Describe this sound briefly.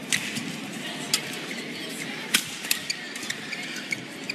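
Badminton rally.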